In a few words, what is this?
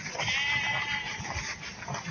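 sheep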